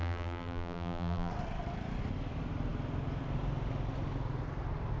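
Road traffic passing close by: a steady low rumble of vehicle engines and tyres.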